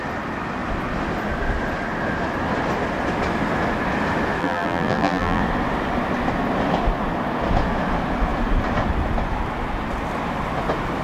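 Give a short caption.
Electric train accelerating away.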